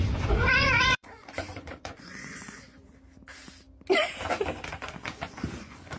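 A domestic cat meows once, a wavering call about half a second in. A few seconds later a short loud animal call comes, followed by faint scattered clicks.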